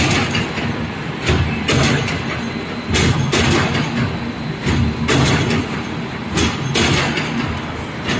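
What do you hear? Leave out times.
Gabion hexagonal wire-mesh production line running.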